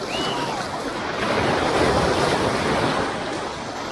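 Small breaking waves and foamy whitewater rushing around a kayak's hull as it rides the shore break into shallow water. The rush swells about a second in and again near the end.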